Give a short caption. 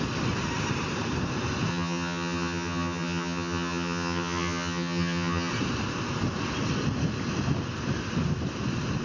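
Crane truck engines running steadily, with wind noise on the microphone.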